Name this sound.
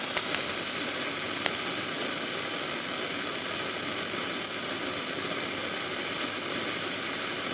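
static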